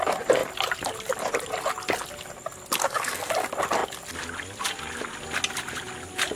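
Water splashing and trickling in a metal basin as hands rub and turn vegetables to wash them. Irregular small splashes, busiest in the first four seconds, then sparser.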